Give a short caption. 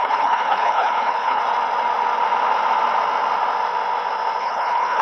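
Class 59 diesel engine sound from a model locomotive's DCC sound decoder, played through its small onboard speaker while the model runs under power. The engine note runs steadily.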